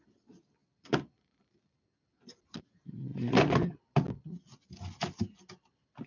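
Cellophane-wrapped trading card boxes knocking and sliding against each other and the table, with a louder clatter about three and a half seconds in as several boxes topple off the stack. A run of knocks and rustling follows as the boxes are set back up.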